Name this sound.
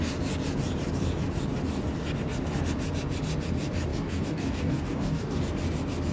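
sanding sponge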